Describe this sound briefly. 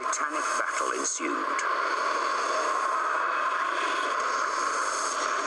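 Tinny, narrow-band television soundtrack carrying a steady rushing noise.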